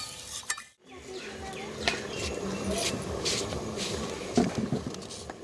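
A metal ladle clinks against the wok while stirring, then stops abruptly at about a second. Quiet outdoor surroundings follow, with faint bird calls and a brief, faint human voice.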